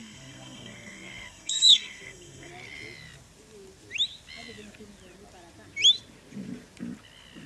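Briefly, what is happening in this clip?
A dozen or so short, sharp, high whistles at irregular intervals, typical of a shepherd's whistle commands to a working sheepdog, with faint sheep bleats underneath.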